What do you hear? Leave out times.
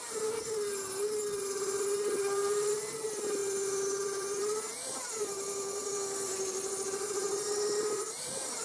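Electric angle grinder grinding steel.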